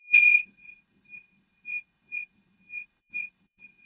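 A bell struck once, about a third of a second in, that keeps ringing in a single high tone, pulsing about twice a second as it slowly fades. It is the bell that opens a moment of silence for meditation.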